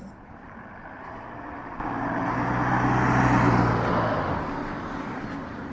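A car passing by on the road: engine hum and tyre noise swell up about one and a half seconds in, peak, then fade away.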